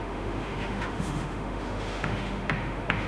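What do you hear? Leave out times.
Chalk writing on a blackboard: a run of short, sharp taps and scratches as letters are formed.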